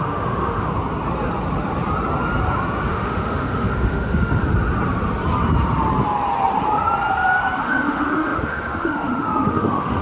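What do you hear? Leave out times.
Emergency vehicle sirens wailing, rising and falling in pitch over and over, with more than one wail overlapping out of step, over a low city traffic rumble.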